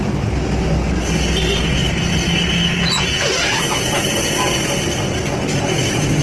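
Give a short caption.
Metal lathe running steadily, turning a motorcycle wheel's brake drum hub while a cutting tool skims the inside of the drum: an even machine hum with cutting noise over it.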